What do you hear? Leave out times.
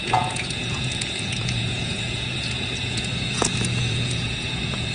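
Steady hiss of cooking on a portable gas stove, with scattered clicks of brass utensils being handled.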